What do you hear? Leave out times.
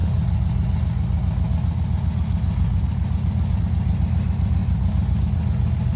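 Air-cooled Volkswagen-style flat-four engine on a test stand, idling steadily.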